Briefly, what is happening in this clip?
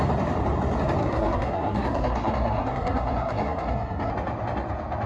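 Diesel Anpanman express train crossing a steel truss bridge.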